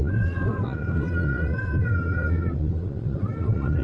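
Moving passenger train heard from inside the coach: a steady low running rumble. Over it come two long, high, wavering squeals, the first lasting over two seconds and the second starting near the end.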